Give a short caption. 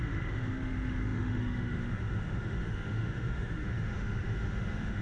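BMW S1000RR's inline-four engine running at road speed under a steady rush of wind noise.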